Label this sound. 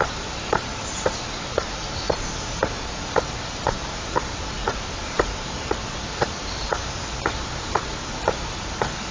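clicks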